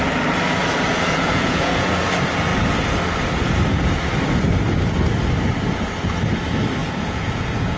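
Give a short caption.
New Holland TM120 tractor's diesel engine running steadily under load, pulling a Kuhn MultiMaster reversible plough through the soil.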